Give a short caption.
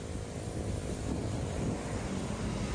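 Wind rushing over the microphone of a camera carried along on a moving bicycle: a steady low rumble.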